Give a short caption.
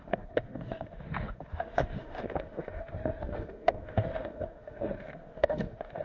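Surging water and gurgling, heard muffled through an action camera's waterproof housing underwater in shallow surf.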